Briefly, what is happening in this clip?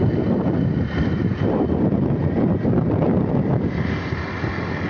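Motorcycle riding along at speed.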